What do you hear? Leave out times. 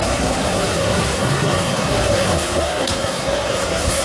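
Gas wok burner of a street-food cart running steadily under a wok of boiling liquid and greens.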